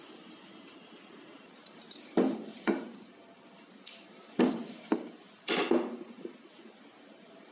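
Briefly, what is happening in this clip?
Wooden rolling pin rolling out dough on a marble rolling board.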